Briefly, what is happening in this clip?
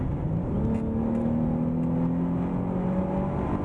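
Chrysler 300's engine accelerating hard, heard from inside the cabin over a constant low rumble. The engine note climbs and holds high.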